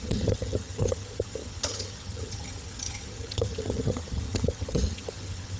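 Pens handled on a paper worksheet: a run of irregular clicks and light taps, the sharpest click about four and a half seconds in, as a highlighter is set down and a marker picked up.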